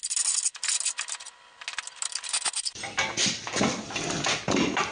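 Hand file scraping a small steel piece clamped in a bench vise, in several quick strokes. About three seconds in the filing stops, leaving only a few faint knocks from handling the piece.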